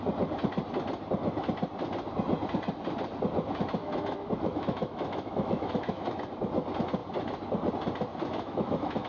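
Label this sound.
freight train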